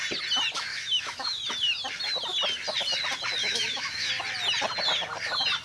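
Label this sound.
chicken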